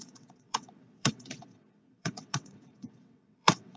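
Computer keyboard being typed on in short irregular bursts of sharp key clicks, with brief pauses between. There are stronger keystrokes at the start and near the end.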